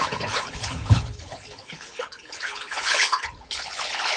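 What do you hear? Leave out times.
Water poured from an aluminium pot into a basin of freshly scaled fish, splashing as the fish are rinsed.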